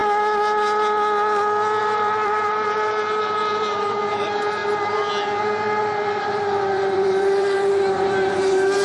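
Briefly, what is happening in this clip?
Racing hydroplane engine running at high speed: a loud, steady high-pitched whine with a slight wobble in pitch.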